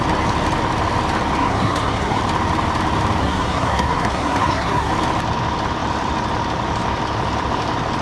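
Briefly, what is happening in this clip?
Diesel fire apparatus idling steadily, a constant engine rumble with a steady hum on top.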